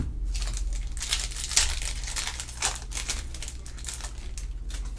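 Crinkling and rustling of a foil trading-card pack wrapper being handled and torn open, in a run of uneven crackles.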